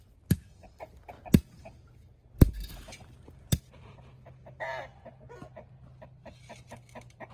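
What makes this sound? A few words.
rooster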